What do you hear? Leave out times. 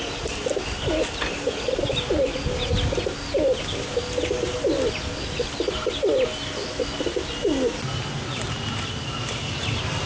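Doves cooing.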